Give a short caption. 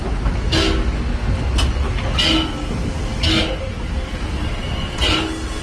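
Pt47 steam locomotive and its passenger carriages rolling past on the rails. A low rumble builds as the engine draws level, with wheels clicking over the rail joints.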